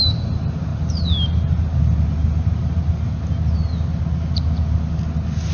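Steady low rumble outdoors, with a bird giving short, high, falling whistle calls three times over it and a brief hiss near the end.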